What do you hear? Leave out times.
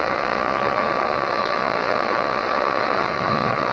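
Bell 206 JetRanger helicopter running on the ground with its main rotor turning. The sound is a steady turbine whine over the rush of the engine and rotor.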